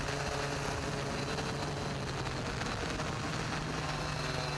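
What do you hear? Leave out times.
Drone motors and propellers running loud and close, heard from the drone's own camera, a steady whine that shifts in pitch several times as the drone manoeuvres.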